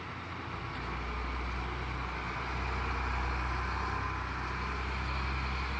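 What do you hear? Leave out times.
Heavy truck's diesel engine pulling an empty low-bed trailer forward at low speed.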